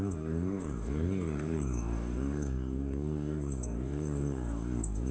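Sport motorcycle engine held on the throttle through a wheelie, its revs rising and falling every half second or so as the rider feathers the throttle to hold the balance point.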